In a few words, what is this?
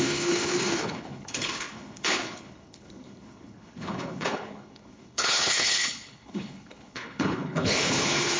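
drill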